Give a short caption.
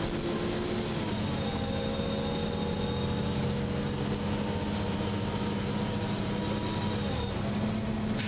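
Cabin sound of a Volvo B7LA articulated bus running: a steady drone from its diesel engine and drivetrain, the pitch drifting slightly, with a faint high whine that comes and goes.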